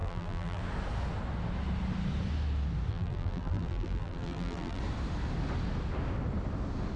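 Wind rushing over the microphone of a camera on a moving vehicle, with a steady low rumble of road noise underneath.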